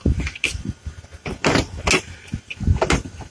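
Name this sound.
handling noise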